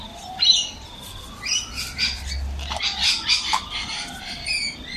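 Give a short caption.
Birds chirping in the background over a distant siren wailing in slow rising and falling sweeps. Light clicks come from plastic carburetor parts being handled.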